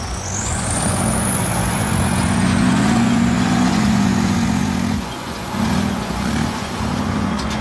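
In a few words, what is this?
tractor engine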